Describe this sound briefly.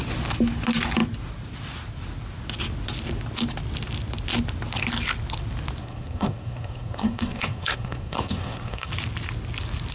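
Green glittery slime pressed and squeezed by hand, giving sharp crackling clicks and pops.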